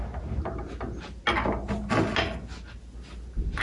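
Yost 5-inch cast-iron swivel bench vise being nudged and slid on a wooden workbench top: a few light knocks and scrapes as its base is lined up over the drilled bolt holes.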